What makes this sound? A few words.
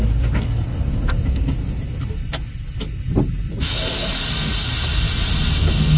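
seat cutting machine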